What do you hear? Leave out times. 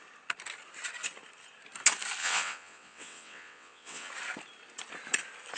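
Shovels cutting and scraping into dry, clumpy soil, with crunching and clods falling. It comes in irregular strokes.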